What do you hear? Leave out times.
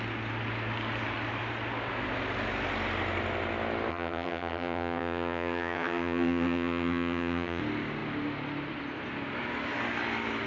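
Road traffic going by: motorcycles, cars and trucks passing one after another over a steady rush of tyre noise, their engine notes rising and falling in pitch as they pass.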